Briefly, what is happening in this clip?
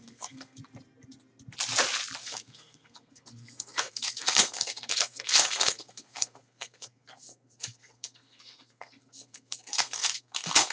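Foil trading-card pack wrappers crinkling and tearing open by hand, with cards being handled: several bursts of rustling with short pauses between.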